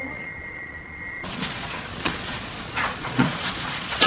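A steady high-pitched tone that cuts off suddenly about a second in, followed by scattered soft taps and rustling of plastic-gloved hands handling and laying out thin samosa dough wrappers.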